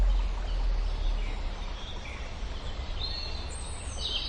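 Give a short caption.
Birds chirping and twittering over a steady background hiss.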